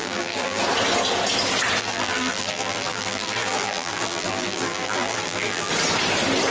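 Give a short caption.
Steady rush of moving water from an aquarium's circulation and filtration, with faint scattered ticks and splashes.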